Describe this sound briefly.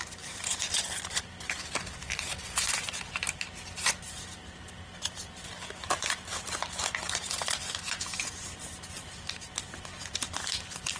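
A sheet of origami paper being folded and creased by hand, making scattered crinkles and crackles.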